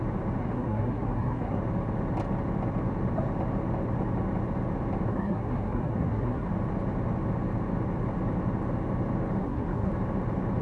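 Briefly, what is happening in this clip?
Diesel lorry engine idling steadily, heard from inside the cab.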